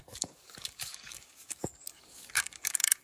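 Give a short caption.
Homemade wooden airsoft crossbow being handled and cocked: repeated clicks, knocks and rattles of wood and metal parts.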